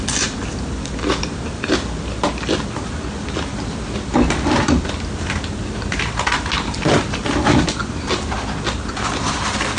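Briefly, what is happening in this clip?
Close-up eating sounds: chewing and biting, with scattered small crunches and mouth clicks.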